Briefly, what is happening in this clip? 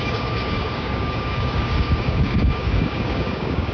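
De Havilland DHC-3 Otter floatplane taxiing on the water, its engine and propeller running steadily with a constant whine.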